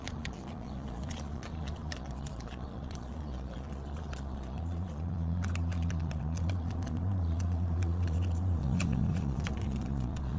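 Crinkling and tearing of a small plastic wrapper being opened by hand, in quick irregular crackles. Under it a low engine hum runs throughout and grows louder in the second half.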